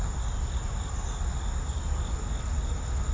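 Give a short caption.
Steady chorus of insects in woodland, a continuous high-pitched drone of several thin tones layered together, over a faint low rumble.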